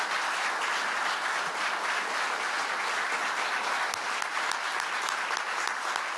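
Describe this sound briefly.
A roomful of people applauding.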